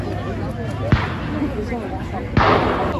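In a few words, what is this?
gunfire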